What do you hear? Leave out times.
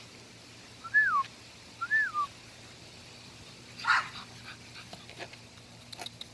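Seven-week-old American Bully puppy whimpering.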